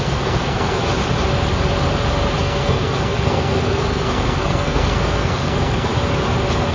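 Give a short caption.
Case sugarcane harvester and New Holland 3630 tractor engines running steadily together while cutting and loading cane.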